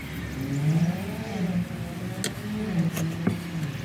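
Two sharp metal clicks about a second apart as a bronze eccentric strap is handled and seated around the eccentric on a steel driving axle, over a faint wavering low-pitched sound.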